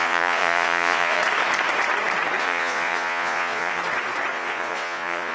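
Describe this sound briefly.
Applause, a steady patter of many hands clapping, fading out gradually.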